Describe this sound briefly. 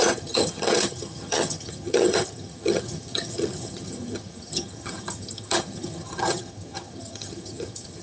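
Close-miked crunching and chewing of dry white chips.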